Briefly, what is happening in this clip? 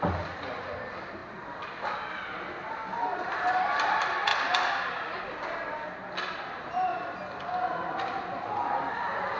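Ice hockey play in an arena: sticks and puck knocking against the boards.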